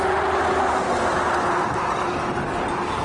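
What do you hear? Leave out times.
A road vehicle passing close by.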